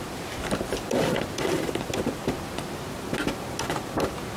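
Large rolled paper poster rustling and crackling faintly as it is held up and handled, with scattered light clicks of the stiff paper.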